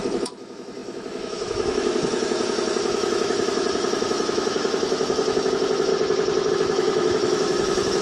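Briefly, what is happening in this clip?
52-inch ceiling fans running on a broken variable speed control, a steady hum made of several tones.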